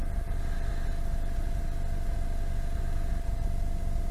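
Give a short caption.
A motorcycle riding through traffic, heard as a steady low rumble of engine and wind on the mounted camera's microphone, with a constant thin whine over it.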